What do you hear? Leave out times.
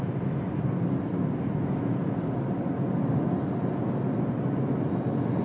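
Steady road noise of a car travelling fast on an expressway, heard from inside the cabin: an even rumble of tyres and engine, with a few faint ticks.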